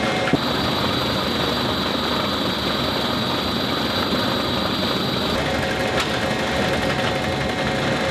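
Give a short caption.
Produce grading and packing line machinery running.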